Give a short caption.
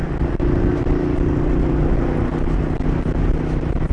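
Single-cylinder four-stroke engine of a 1999 Honda CG 125 Titan running steadily while riding in traffic, heard from the rider's seat, with wind and road noise over the microphone.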